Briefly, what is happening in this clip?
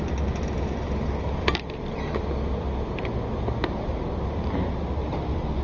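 Steady engine and traffic rumble.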